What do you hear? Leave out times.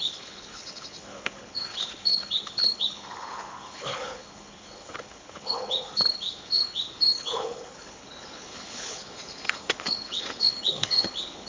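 A songbird singing in the forest.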